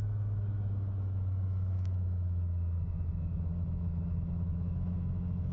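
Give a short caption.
Triumph Street Triple RS's inline three-cylinder engine running at a steady cruise, heard from the rider's helmet.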